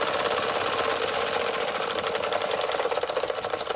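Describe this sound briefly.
DM-1 model steam engine running fast as it drives a small dynamo, with a quick, even chuffing and clatter.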